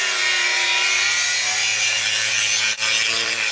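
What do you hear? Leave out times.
Angle grinder with a 1 mm thick slitting wheel cutting through 1.6 mm stainless steel sheet.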